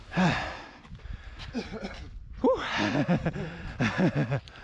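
A man's voice in short, rising-and-falling bursts without clear words, like talk or laughter, over rustling and scuffing.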